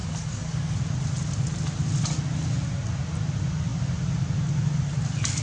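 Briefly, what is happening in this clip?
Steady low rumble of wind buffeting the camera microphone, with a couple of faint clicks.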